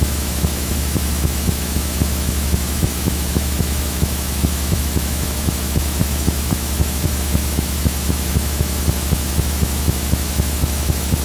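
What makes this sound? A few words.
electrical hum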